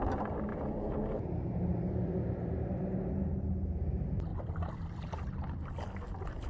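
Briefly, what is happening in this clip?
Kayak paddle strokes in river water, with splashes and drips.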